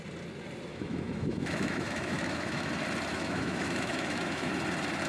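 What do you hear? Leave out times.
Kubota DC-105X rice combine harvester running as it cuts rice.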